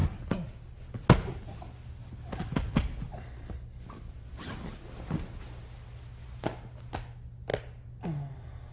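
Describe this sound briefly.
Grappling on a mat: a string of dull thumps and knocks as bodies and hands hit the mat, with rustling of cotton gi jackets over a steady low hum.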